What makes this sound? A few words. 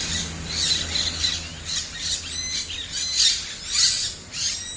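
bird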